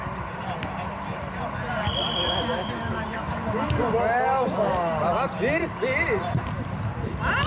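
Footballers shouting and calling to each other across an open pitch, with one sharp thud of a football being kicked shortly before the end.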